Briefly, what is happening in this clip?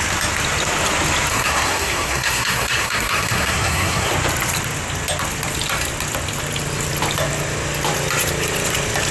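Water poured from a plastic dipper into the open screw chamber of a stainless-steel coconut milk press, splashing over the screw and housing. Clusters of sharp clicks and scrapes come from the dipper and hands against the metal as the press is rinsed out.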